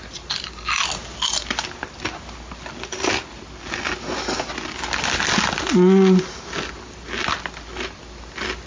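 Ruffles Double Crunch Hot Wings ridged potato chips being bitten and chewed, with irregular crisp crunches. About five and a half seconds in, the eater gives a short hum, the loudest sound.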